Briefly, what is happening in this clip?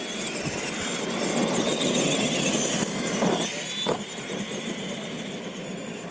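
Radio-controlled monster trucks racing on a dirt track: the motors and gearing whine as they speed up and slow down, and the big tyres scrabble over the dirt.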